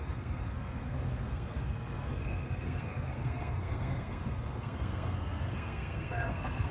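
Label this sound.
freight train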